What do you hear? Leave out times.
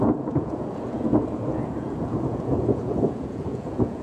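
Rolling thunder.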